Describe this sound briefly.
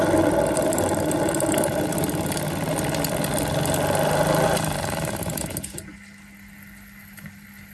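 Model steam engine running with a hiss, its speed rising and falling several times.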